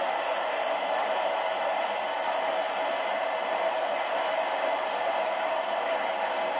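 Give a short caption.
Electric air pump running steadily as it inflates a large vinyl beach ball.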